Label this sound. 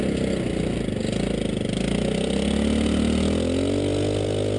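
go-kart engine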